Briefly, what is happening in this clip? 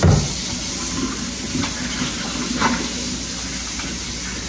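Kitchen faucet running into a stainless-steel sink.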